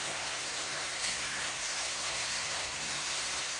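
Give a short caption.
Ginger, garlic and green chilli paste sizzling with browned onions in hot oil in a metal kadhai, a steady frying hiss, while a metal spatula stirs it. The spatula gives a few light clicks against the pan.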